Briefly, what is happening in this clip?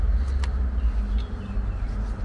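Small irregular clicks, taps and rattles of hand tools and wire connectors being handled inside an air-conditioner control panel, over a steady low rumble.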